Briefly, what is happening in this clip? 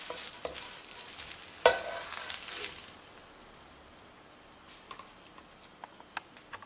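Fenugreek dosa sizzling in oil on a nonstick skillet while a wooden spatula scrapes under it and folds it.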